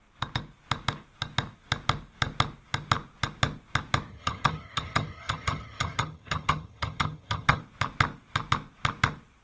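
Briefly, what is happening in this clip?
A steel screwdriver tapped repeatedly against a pair of steel scissors.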